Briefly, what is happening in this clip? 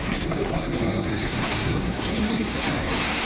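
Strong typhoon wind blowing hard and buffeting the microphone in a loud, steady rush with an uneven low rumble.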